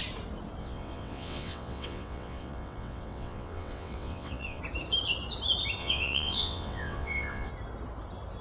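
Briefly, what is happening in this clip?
Birds singing.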